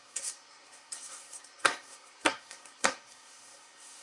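Sharp taps and clicks of a paintbrush against a small eyeshadow compact as the broken powder is pushed back into its pan. There is a light tap near the start, then three clear clicks a little over half a second apart in the second half.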